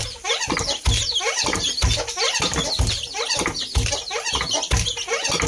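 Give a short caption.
A wooden dhenki rice-husking pestle pounding rice in its floor pit.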